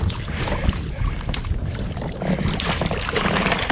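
Wind rumbling on a chest-mounted camera's microphone and water moving around a kayak, with a few light clicks and knocks about three seconds in.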